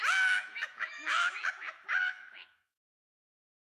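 A bird giving a series of short pitched calls, four or five in quick succession, that cut off abruptly about two and a half seconds in.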